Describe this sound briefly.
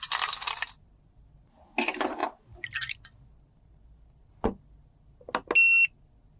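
Close-up handling sounds of cosmetics being worked by hand.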